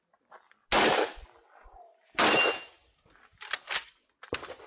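Two gunshots about a second and a half apart, each with a brief ringing tail, followed by three fainter sharp cracks.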